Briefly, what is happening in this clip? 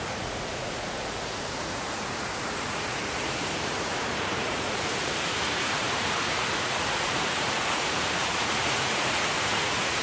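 Water pouring over a small dam spillway and rushing down a concrete channel.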